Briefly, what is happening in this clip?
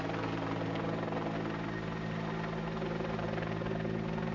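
Bell 412EP police helicopter flying low overhead, its four-bladed main rotor and engines running loud and steady.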